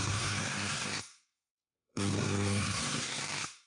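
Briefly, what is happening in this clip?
High-voltage arc from a car ignition coil driven off mains through a phase-fired controller: a loud, harsh electric buzz.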